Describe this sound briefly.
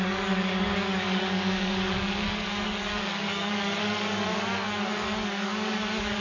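DJI Mavic Air 2 quadcopter drone's propellers buzzing as it hovers close by, with the pitch wavering briefly mid-way as it manoeuvres.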